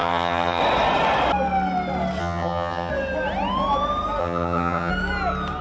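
Street and crowd noise of a mass of runners, cut off about one and a half seconds in by a siren wailing, its pitch sliding down and then up again over a steady low hum.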